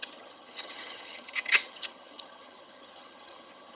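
Biting into a red apple and chewing it: a quick cluster of sharp crunches, loudest a little before halfway, then a few lighter chewing clicks.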